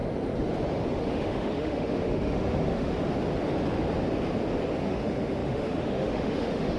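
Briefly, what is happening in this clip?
Steady low roar of wind buffeting the microphone, mixed with breaking surf.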